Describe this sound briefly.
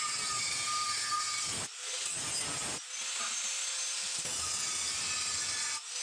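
Electric angle grinder with an abrasive cutoff disc cutting through rectangular steel tubing: a loud, harsh grinding with the motor's steady whine heard between cuts, breaking off briefly several times.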